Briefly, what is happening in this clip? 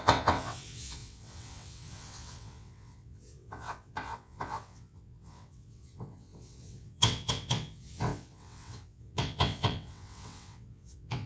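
A knife cutting fresh produce on a cutting board.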